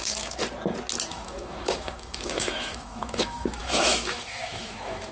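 Glittery green-dyed clear slime squished and poked by fingers: irregular clicks and pops, with one longer squelch about four seconds in.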